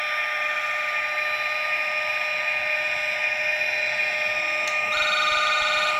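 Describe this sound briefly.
Sound decoder of a Jägerndorfer H0-scale Siemens Taurus electric locomotive model playing a steady electric traction whine as the model runs.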